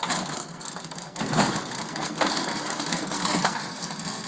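Caster wheels of a loaded aluminum diamond-plate rolling rack rolling over concrete: a rough, continuous rolling noise with uneven clicks, louder from about one and a half seconds in.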